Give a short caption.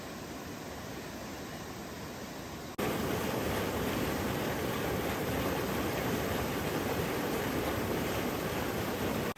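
Rushing floodwater and falling rain, a continuous hiss that jumps louder or softer at several abrupt changes.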